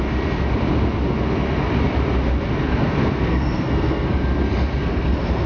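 Tatra KT4 tram running along the track, heard from inside the car: a steady low rumble of wheels on rails and running gear.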